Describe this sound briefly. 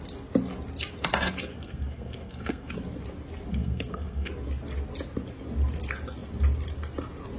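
Close-miked eating of spicy braised fish: wet chewing and lip smacks, with chopsticks clicking against the bowl now and then. These are many short, scattered clicks over a steady low hum.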